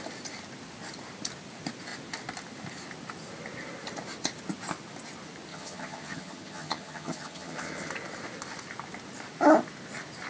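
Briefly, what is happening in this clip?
Borzoi puppies nursing: faint suckling and smacking clicks throughout.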